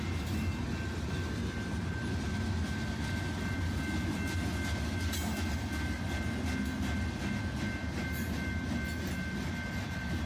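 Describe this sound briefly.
Freight cars of a CSX mixed freight train rolling past.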